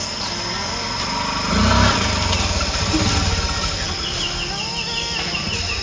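Yamaha Exciter 2010 motorcycle's 135 cc single-cylinder four-stroke engine running as the bike rides close past, loudest about one and a half seconds in, then fading as it moves away.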